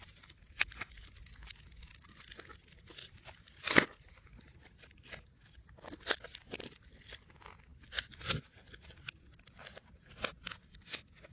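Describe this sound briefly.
Irregular small clicks, taps and light scraping from hands handling a partly disassembled BlackBerry Q10 smartphone, its plastic frame and circuit board.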